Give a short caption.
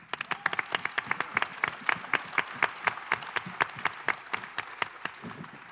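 Audience applauding, with distinct sharp claps standing out over the crowd's clapping; it starts at once, holds.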